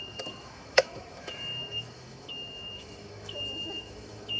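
Electric mobility shopping cart's reversing beeper: a high beep repeating about once a second while it backs up, with a sharp click about a second in and a low hum joining in partway through.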